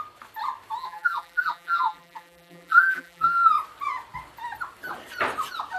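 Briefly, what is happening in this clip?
Young Basset Artésien Normand puppies whimpering and yipping in short, high squeaks.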